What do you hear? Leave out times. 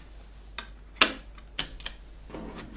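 Plastic CD jewel case being handled as a disc is pressed back onto its centre hub, making a string of sharp plastic clicks and knocks with rustling between them.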